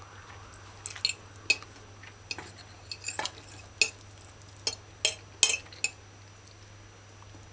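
Metal fork clinking and scraping against a plate while picking up rice and meat: about a dozen short, sharp clicks at an uneven pace that stop about two thirds of the way through.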